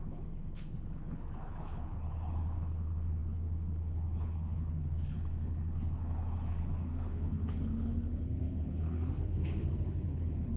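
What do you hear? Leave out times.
Bus engine and drivetrain heard from inside the passenger saloon.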